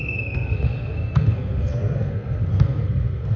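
A volleyball's sharp smacks echo off the hall about four times, over the low hum of a large gym. A thin high tone lasting about a second sounds near the start.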